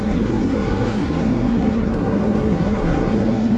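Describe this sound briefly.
Jet ski engine running steadily under way.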